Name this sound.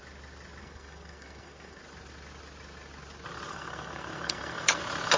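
engine, hand tools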